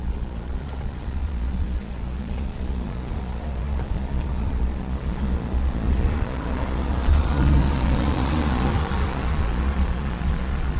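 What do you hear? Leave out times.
Wind rumbling on the microphone with road noise from a bicycle riding along a street.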